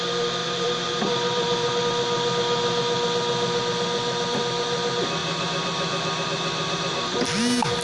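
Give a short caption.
Homemade 3D printer running a print: the stepper motors whine in steady tones over a constant hiss.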